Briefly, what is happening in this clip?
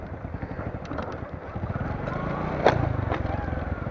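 Motorcycle engine running with an even low pulse as the bike rolls over rough rubble ground.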